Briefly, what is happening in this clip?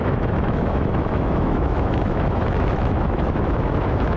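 Wind rushing over the microphone of a camera riding on a Honda PCX scooter, with the scooter's engine and road noise underneath.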